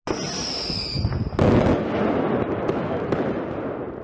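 Fireworks: a high whistle that falls slightly in pitch, then a loud bang about one and a half seconds in, followed by dense crackling that cuts off abruptly.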